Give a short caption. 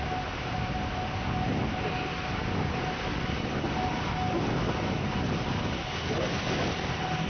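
Steady rush of road and wind noise from a vehicle moving through city traffic, with engine and tyre rumble and a thin, steady high whine throughout.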